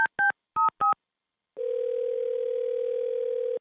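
Telephone touch-tone dialing: four quick keypress beeps, each a pair of tones, then one steady tone lasting about two seconds, the ringback of the call going through.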